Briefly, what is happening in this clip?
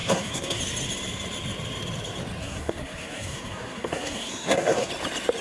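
Two electric R/C monster trucks racing on dirt: their motors and gears whine, rising and falling with the throttle, over tyre noise on the dirt.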